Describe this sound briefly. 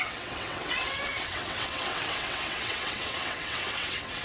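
Pet blow dryer running with a steady rushing hiss of air while it dries a corgi puppy.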